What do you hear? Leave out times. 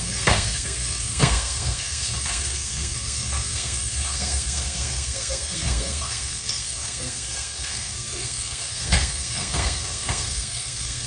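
Hot frying grease sizzling faintly on the stove, with scattered small clinks and taps of utensils against pots and a low steady hum underneath.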